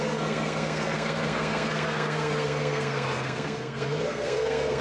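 Diesel truck engine running hard as the truck climbs a snowy hill, its tone dipping and falling in pitch about four seconds in, then picking up and growing louder again.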